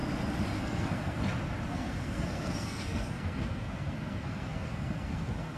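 Articulated low-floor tram running away along the track, a low rumble that slowly fades, mixed with wind noise on the microphone. A faint high steady whine stops about three seconds in.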